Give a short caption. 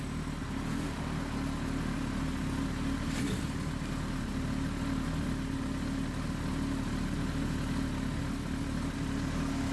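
Kawasaki ZZR1400 (Ninja ZX-14R) inline-four idling steadily through a Yoshimura aftermarket exhaust.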